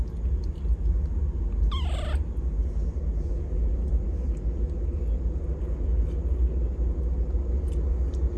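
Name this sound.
kitten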